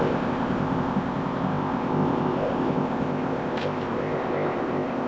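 Oxy-Dry SETT rotary carpet-cleaning machine running steadily: its motor hums at an even pitch while the spinning pad scrubs across the carpet.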